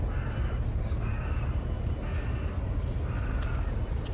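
Four short animal calls, each under half a second, spaced about a second apart, over a steady low outdoor background.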